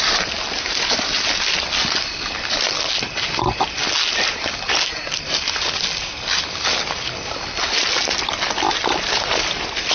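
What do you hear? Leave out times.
Footsteps tramping through dry weeds and brush, with irregular rustling of vegetation as people walk, and a single sharp knock late on.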